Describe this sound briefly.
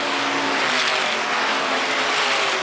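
A field of dirt-track race cars circling at racing speed, the engines loud and steady, swelling and fading with wavering pitch as cars go past.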